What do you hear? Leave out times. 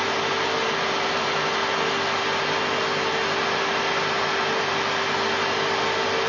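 CNC router spindle running steadily as its bit carves lettering into a board, together with a dust-extraction vacuum: an even, unbroken whine and hiss with a few fixed tones.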